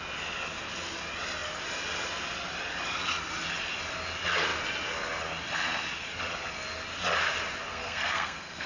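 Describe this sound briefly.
Electric RC helicopter (KDS Agile 5.5) in 3D flight: rotor blades whirring and the motor whining, its pitch sliding up and down as the blades load and unload. A few sudden loud knocks cut through the steady hum.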